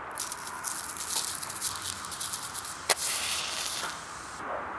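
Dry birch bark crackling and rustling as it is peeled from a log by gloved hands. About three seconds in, a match strikes with a sharp scratch and flares, lighting bark tinder.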